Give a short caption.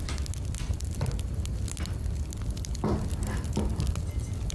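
Hands working soft shortbread dough on a plastic board: dough being broken apart and set down, with light scattered clicks and a few louder knocks as a piece goes into a glass bowl, over a steady low hum.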